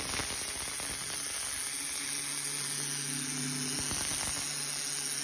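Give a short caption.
Pressure washer at work with an engine hum underneath.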